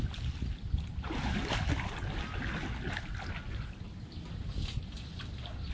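Shallow water sloshing and trickling as a person wading knee-deep handles a bamboo fish trap and presses it down into the water, with small splashes and ticks and a busier stretch of splashing about one and a half seconds in.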